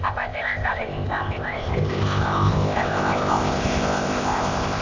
Sanmin Rd., Luzhou Dist., New Taipei City - Election-related Activities publicity
New Taipei City, Taiwan, January 2012